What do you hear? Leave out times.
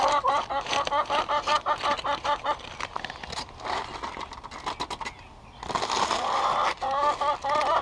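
Backyard hens singing: three long bouts of a rapid, stuttering run of clucking notes.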